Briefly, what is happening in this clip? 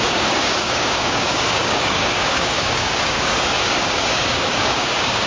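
Steady rushing noise of a ship's wake churning white water behind the stern.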